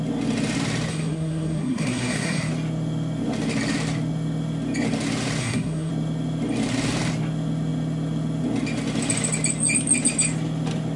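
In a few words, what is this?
sewing machine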